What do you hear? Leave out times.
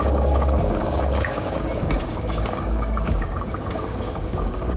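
Potato-and-pea curry bubbling at a boil in a pot on a gas stove, a steady crackling simmer, while a metal ladle stirs it, with a few light clicks of the ladle against the pot.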